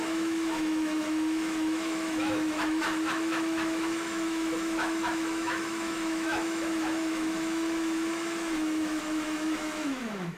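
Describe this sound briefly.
Electric blender blending a sauce.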